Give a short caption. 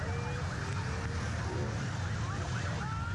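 Police motorcycle sirens sounding, several overlapping.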